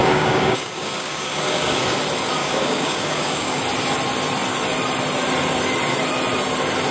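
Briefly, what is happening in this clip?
Steady hiss of a six-axis robot laser cutter cutting a pressed steel motorcycle part.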